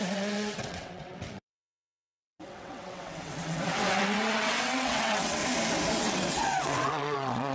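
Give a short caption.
Rally cars powering through a hairpin, their engines revving hard, the pitch climbing and dropping back again and again with the gear changes.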